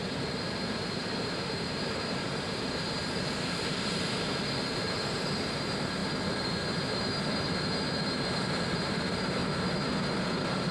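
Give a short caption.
Three Shay geared steam locomotives working hard together, their rapid exhaust blending into a dense steady roar that grows louder as they draw near and pass close by.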